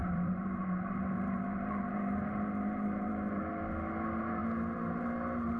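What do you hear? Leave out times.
Suzuki Swift's engine heard from inside the cabin, accelerating on track.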